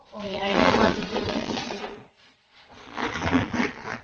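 A woman's voice making low sounds without clear words, over the scraping and rustling of a cardboard box being opened and handled. It starts about a quarter second in and breaks off briefly past the middle before going on.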